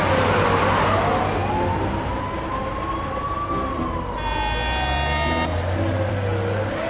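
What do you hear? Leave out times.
Police car siren wailing in slow rises and falls, about two full cycles, over a steady low drone.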